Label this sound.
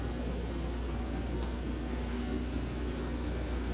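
generator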